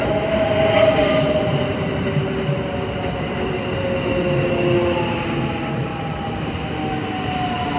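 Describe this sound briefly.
Kintetsu 3200 series electric train arriving and slowing for a station stop, growing louder as it comes alongside. Wheels clatter over the rail joints, and the traction motors whine in several tones that slowly fall in pitch as it brakes.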